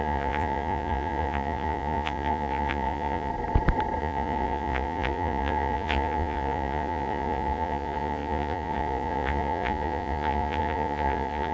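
Scattered raindrops ticking sharply and irregularly, a few per second, over a steady high-pitched whine.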